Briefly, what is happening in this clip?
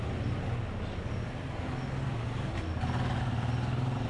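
Small motorcycle engines of sidecar tricycles running and passing along a street, the engine pitch rising and falling as they go by, with general street traffic noise.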